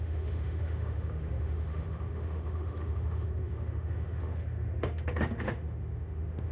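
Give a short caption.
Hot water pouring from a kettle into a metal pot of rice, a steady filling splash over a low hum.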